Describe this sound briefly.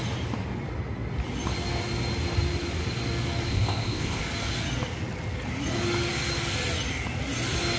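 Outdoor street ambience: a steady hiss with a faint hum underneath.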